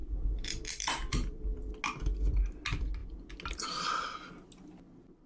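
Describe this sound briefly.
Close-miked crunching and chewing of fried food: crisp fried cheese balls and a fried cheese stick cracking between the teeth in rapid crunches.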